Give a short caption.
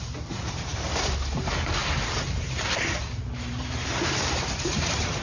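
Clear plastic bags and packaging rustling and crinkling in irregular bursts as gloved hands dig through a dumpster, over a steady low hum.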